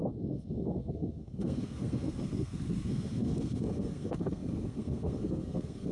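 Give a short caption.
Wind buffeting the microphone outdoors: an uneven low rumble with scattered knocks and clicks.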